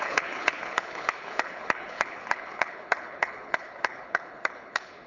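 Applause from a small crowd in a sports hall dying away. Over it runs a steady series of sharp clicks, about three a second, that stop near the end.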